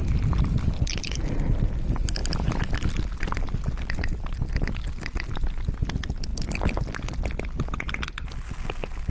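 Close-miked ASMR hand sounds: fingers and a lip balm tube moving and rubbing right by the microphone, giving a steady low rumble with many small clicks and crackles that thin out near the end.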